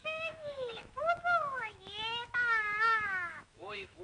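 A high voice singing a few long, drawn-out notes that slide up and down, the last and longest one wavering with vibrato.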